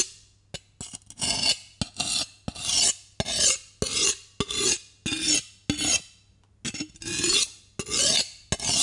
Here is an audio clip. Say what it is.
Sound effects > Objects / House appliances
Nakiri Knife sharpening 01
Subject : Sharpening a knife with a old laguiole sharpening stone (somewhat "knife blade" shaped itself.) Date YMD : 2025 July 20 Location : In a kitchen. Sennheiser MKE600 P48, no filter. Weather : Processing : Trimmed in Audacity. Notes : Recorded for Dare2025-09 Metal Friction series of dares.